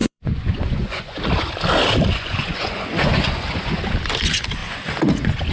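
Wind buffeting the microphone on an open boat, uneven and swelling in several gusts, with water washing against the side of the boat.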